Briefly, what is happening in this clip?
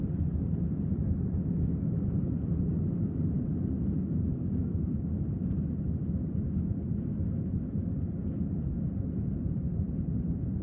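Airbus A319 jet engines at takeoff thrust heard from inside the passenger cabin: a loud, steady, deep rumble as the airliner leaves the runway and climbs.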